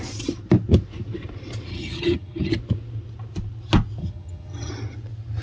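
Clear plastic enclosure tub being handled: plastic rubbing and scraping, with a sharp click just under a second in and another about four seconds in.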